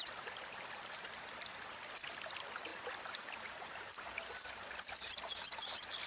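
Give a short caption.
Olive-backed sunbird giving its rapid, high-pitched chattering call: scattered single sharp chips.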